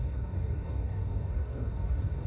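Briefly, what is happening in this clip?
CSX freight train's container cars and boxcars rolling past with a steady low rumble.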